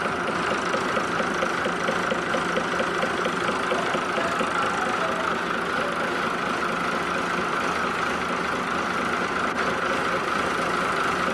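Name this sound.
engine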